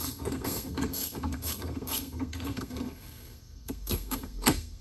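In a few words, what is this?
ratchet wrench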